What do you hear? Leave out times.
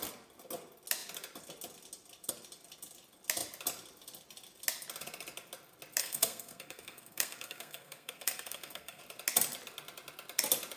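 SRAM Eagle 1x12 bicycle drivetrain shifting on a work stand: the chain runs over the spinning cassette and clicks and clatters as it moves from cog to cog.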